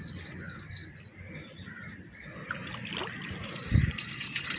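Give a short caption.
Birds chirping, with a high insect buzz that swells and fades several times.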